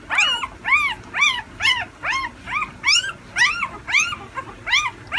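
A nine-day-old Corgi puppy crying over and over, about two short, high squeals a second, each rising then falling in pitch, as its mother licks its belly clean.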